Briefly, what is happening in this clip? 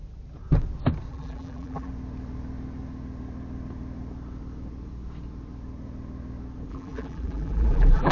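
Cabin sound of a Hyundai Terracan's 3.5 V6 pulling at low speed over a snowy forest track, a steady low hum with swells of rumble. Several sharp, loud thumps and knocks break through it.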